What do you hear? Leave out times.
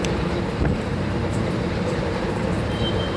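GE ES40DC diesel-electric locomotive's V12 diesel engine running with a steady low rumble as the freight train approaches and passes.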